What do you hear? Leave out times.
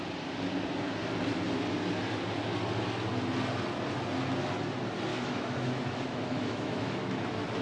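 A pack of stock cars racing at speed on a short oval, many engines running together.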